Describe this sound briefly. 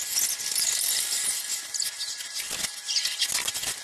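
Graphite pencil scratching across drawing paper in quick, short shading strokes.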